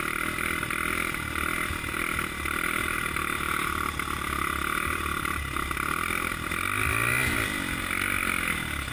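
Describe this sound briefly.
Honda CRF100F dirt bike's small air-cooled four-stroke single-cylinder engine running while ridden, its note rising and falling with the throttle.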